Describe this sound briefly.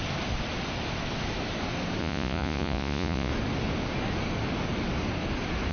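Steady wind buffeting the microphone, with the hiss of surf behind it.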